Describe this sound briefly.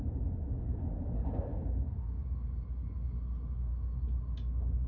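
Tokaido Shinkansen train running at speed, heard from inside the passenger cabin: a steady low rumble.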